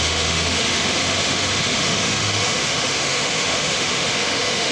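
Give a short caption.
Steady background noise at a street-food griddle stall.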